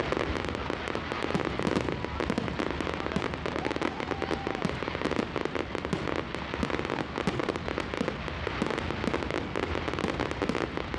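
Fireworks display at its height: aerial shells bursting in a rapid, continuous barrage of bangs, many a second, mixed with crackling.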